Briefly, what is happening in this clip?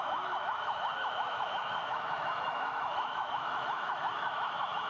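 Massed sirens and horns from a police motorcycle and scooter convoy blaring together in a loud, unbroken din.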